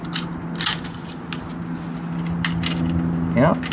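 Light plastic and metal clicks from a leaf blower's recoil starter pulley and coiled spring being turned over by hand, a handful of separate ticks with the sharpest about a second in.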